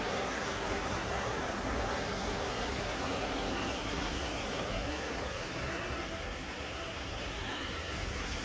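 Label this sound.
rushing noise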